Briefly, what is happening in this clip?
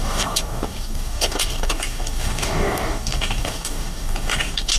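Hand screwdriver turning screws into the hard plastic chassis and servo mount of a Tamiya MF-01X RC car kit, with the plastic parts handled and knocked together: many small irregular clicks and ticks.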